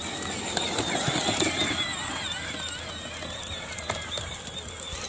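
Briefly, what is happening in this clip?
Battery-powered ride-on toy tractor driving over dry cut grass: its small electric motor and gearbox give a thin whine that wavers in pitch, with crackling and plastic rattling from the wheels on the stubble.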